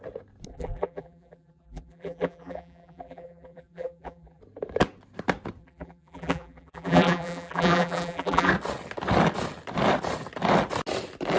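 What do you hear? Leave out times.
Manual pull-cord food chopper chopping onion.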